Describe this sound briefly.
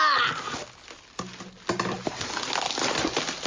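Bubble wrap and packing tape crinkling and rustling as a box is cut open with scissors.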